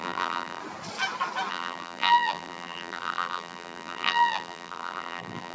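Greylag and white domestic geese honking: three loud honks about two seconds apart, with softer calls from the flock between them.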